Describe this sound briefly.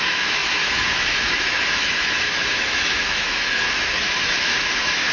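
Hexagonal wire netting machine running: a steady loud mechanical noise with a constant high whine and no clear beat.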